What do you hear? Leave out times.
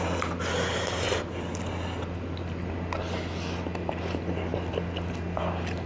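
A person chewing a mouthful of spicy instant noodles close to the microphone.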